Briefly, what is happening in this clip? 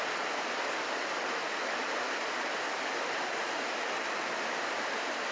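Steady rush of a rocky stream running over small cascades and riffles.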